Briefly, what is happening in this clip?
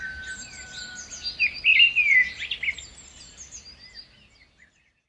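Birdsong: birds chirping and whistling.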